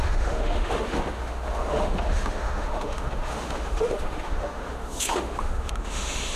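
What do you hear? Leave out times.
Lake water sloshing and splashing around a wading angler and his landing net, with wind rumbling on the microphone.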